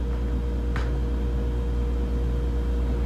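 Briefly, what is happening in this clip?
Steady hum and hiss of a running electric appliance with a fan, holding one pitch throughout.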